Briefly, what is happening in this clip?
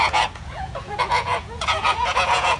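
A flock of American flamingos honking in a continuous chorus of repeated goose-like calls, part of their group display of head-turning and wing-flapping.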